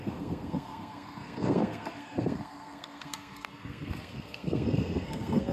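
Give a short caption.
Indistinct, muffled talk from people nearby over a steady engine hum, with some wind on the microphone.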